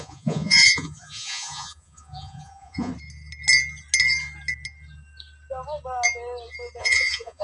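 Several light, high clinks, each leaving a ringing tone like a chime. The loudest comes about a second in and another rings on for about two seconds.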